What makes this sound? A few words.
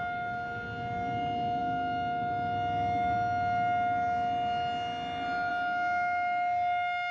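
warning siren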